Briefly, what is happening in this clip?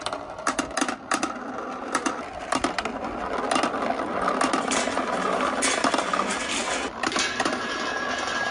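Small balls rolling and clattering through a handmade marble run: through a clear plastic pipe, along a plastic rain gutter, round spiral buckets and down a steel rail. A steady rolling rumble runs under many small clicks and knocks.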